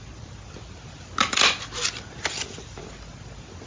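Handheld dragonfly craft punch cutting through card stock: two quick sharp snaps about one and a half seconds in, then a few softer clicks.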